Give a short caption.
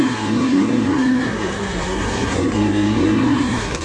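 Off-road racing motorcycle engines revving hard, the pitch climbing and dropping again and again as they rev up and shift, with a couple of brief lulls.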